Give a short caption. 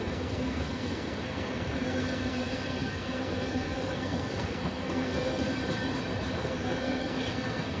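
Freight train rolling past at close range: the cars' steel wheels rumble and clatter on the rails, with a few steady whining tones from the wheels over the rumble.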